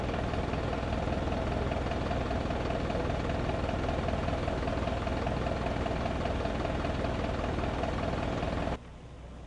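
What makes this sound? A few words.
floodwater, engine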